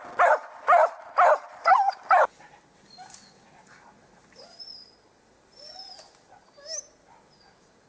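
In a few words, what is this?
dog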